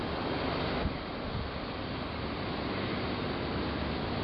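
Steady rushing noise of a Boeing 777's jet engines at low taxi power as the airliner taxies close by.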